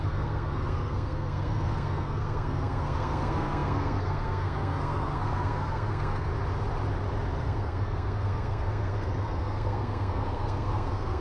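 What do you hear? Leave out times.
Freeway traffic passing in the adjacent lanes: a constant rush of tyre and engine noise over a heavy low rumble, heard from the shoulder of a multi-lane highway.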